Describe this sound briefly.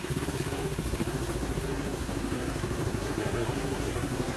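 Yamaha Majesty 400 scooter's single-cylinder four-stroke engine running on the stand, mostly at a steady idle.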